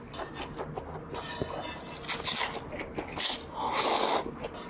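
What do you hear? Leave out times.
Instant ramen noodles being slurped from chopsticks.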